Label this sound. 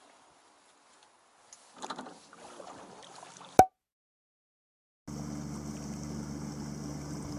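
boat motor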